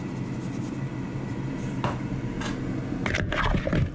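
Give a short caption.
A wooden spoon knocking and scraping against a mixing bowl as raw potato chunks are tossed with oil and seasoning, in two spells of clatter, over a steady low hum.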